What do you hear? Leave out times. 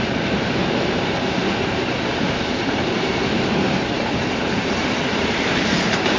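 Triumph Scrambler 900's parallel-twin engine running on the move, with wind rushing over the microphone.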